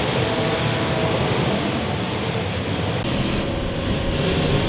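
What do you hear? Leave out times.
Several demolition derby cars' engines running and revving at once, in a steady loud din.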